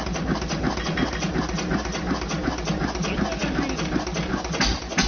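Linke-Hofmann evaporator-cooled stationary engine of about 5,000 cc running steadily, with even beats about four a second and a louder bang near the end.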